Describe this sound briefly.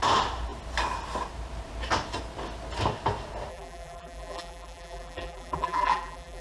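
Objects and tools being handled and set down on a workbench: scattered sharp knocks and clatters.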